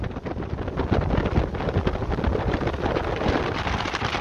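Wind buffeting the microphone aboard a twin-engine speedboat under way, a steady rough rush of wind over the boat's engine and water noise.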